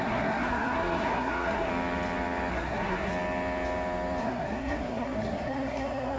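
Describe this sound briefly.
Several small two-stroke moped engines running flat out in a drag race, a steady drone that fades slowly as they pull away.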